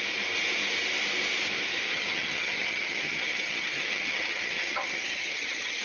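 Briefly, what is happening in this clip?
Cross-cut circular saw running steadily at speed just after being switched on: a continuous high whirring hiss from the motor and spinning blade.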